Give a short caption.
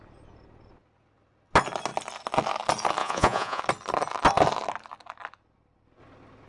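A car tyre rolling over and crushing small objects one after another: a flattened steel cup, plastic toys and small plastic squeeze bottles. Each crushing makes a burst of sharp cracks, snaps and crunches.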